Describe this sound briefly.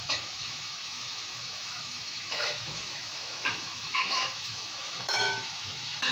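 Metal spoon clinking against a bowl and the rim of a metal cake tin while thick syrup is spooned over a cake. There are about nine short clinks over a steady soft hiss.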